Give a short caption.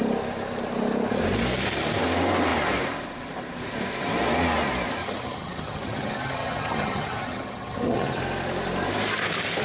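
A Toyota car engine strains against a tow load in four rising surges of revving, dropping back between pulls. Each surge brings a loud rush of vines and brush tearing as the tangled load drags through a honeysuckle thicket.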